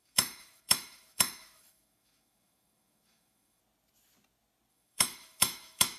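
Sharp metal-on-metal taps of a small hammer on a round-faced staking punch, six strikes in two groups of three about half a second apart, each with a short metallic ring. The punch is spreading the rivet that fixes the balance wheel onto a new, riveted balance staff.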